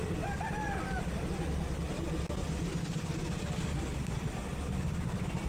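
Steady low rumble of an Indian Railways express train's coaches rolling away along the track as it picks up speed after departure.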